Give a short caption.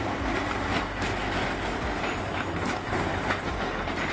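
Hiroshima Electric Railway tram no. 1006, a low-floor Green Mover LEX, passing slowly, its wheels clicking over the rail joints over a steady low hum, with street traffic going by.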